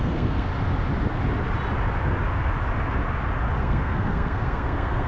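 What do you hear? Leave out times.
Steady road and wind rumble from a moving vehicle driving in traffic, with other cars and motorbikes passing.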